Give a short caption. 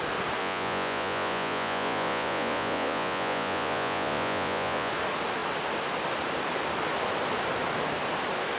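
Snowmelt stream babbling, a steady rush of running water.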